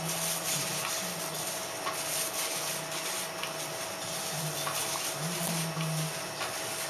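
Small motor of a battery-powered cat toy running under its fabric skirt, a steady whir with a low hum that comes and goes, plus scattered light clicks and rustles of the fabric. One sharper click comes about five seconds in.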